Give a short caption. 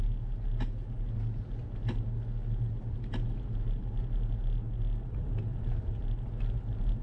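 Bicycle riding along a paved street: a steady low rumble of the ride.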